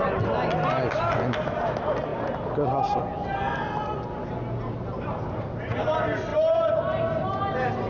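Players' shouts and calls during an indoor soccer game under an air-supported dome, loudest about two and a half seconds in and again near the end, with a few sharp knocks like a ball being kicked.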